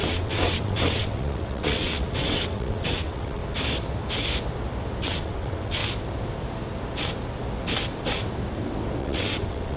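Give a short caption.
Compressed-air siphon-feed spray gun spraying paint in many short hissing bursts.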